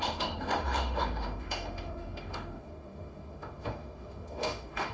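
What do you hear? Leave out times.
Hand tool clicking and knocking on the metal flange of a toy vending machine while its bolts are worked loose.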